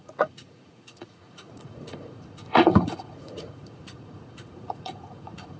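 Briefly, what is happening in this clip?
Scattered light clicks and taps as a small precision screwdriver and tiny metal watch-band screw pins are handled and set down on a table, about ten separate knocks.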